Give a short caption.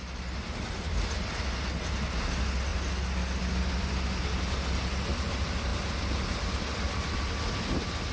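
KSRTC bus diesel engine running steadily as the bus drives along, a loud low drone with road noise, heard from inside the cabin.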